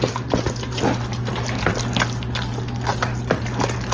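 Irregular wet squelching and light clicks of a thick spinach, ricotta and cheese filling being stirred in a bowl with a raw egg, over a steady low hum.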